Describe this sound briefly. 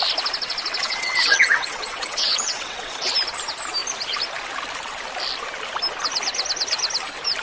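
A running stream with birds calling over it.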